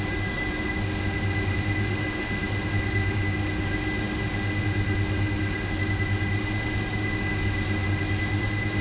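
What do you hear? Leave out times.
Helicopter cabin noise: a steady low engine-and-rotor hum with several constant high whining tones, unchanging throughout.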